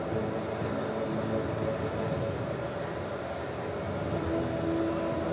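Steady, even background noise of a large hall, a rumble with no distinct events.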